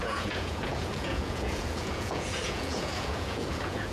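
Room noise in a crowded meeting room: a steady low hum with scattered knocks and shuffles as people move about, including footsteps of someone walking up to the microphone.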